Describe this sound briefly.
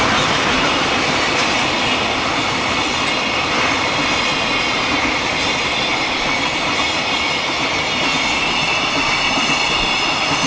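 Container wagons of a JR Freight train rolling past with a steady rumble and clatter of wheels on rail.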